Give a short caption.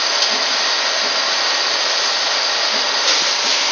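Gear-cutting machinery and robot cell running with a steady mechanical drone and several steady whines.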